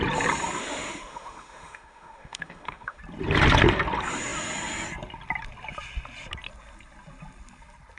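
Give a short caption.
A scuba diver breathing through a regulator underwater.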